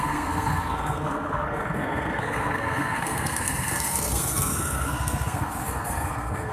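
Road traffic: a steady low rumble of engines, with a car driving past about halfway through, its engine and tyre noise swelling and then fading.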